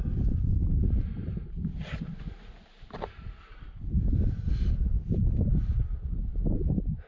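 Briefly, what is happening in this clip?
Wind buffeting a helmet-mounted action camera's microphone in uneven gusts, with a climber's heavy breathing heard as short breaths several times.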